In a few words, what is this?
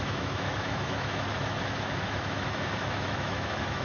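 truck engine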